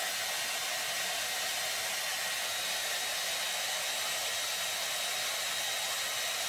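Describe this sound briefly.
Hand-held electric hair dryer running.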